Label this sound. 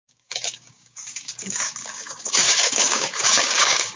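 plastic bag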